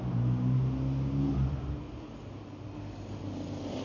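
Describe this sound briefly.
A motor vehicle's engine accelerating close by, its pitch climbing, dropping at a gear change and climbing again before it fades. Steady street traffic follows.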